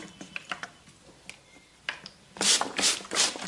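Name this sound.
massage tapping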